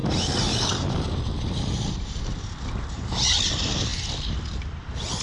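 Arrma Typhon 6S BLX RC buggy running on 6S power, its brushless motor and tyres heard as it drives off across grass, over heavy wind rumble on the microphone.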